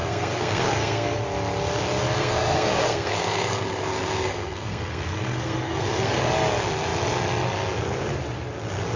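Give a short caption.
Several demolition derby trucks' engines revving hard again and again, their pitch climbing and dropping with each burst of throttle over a steady low rumble.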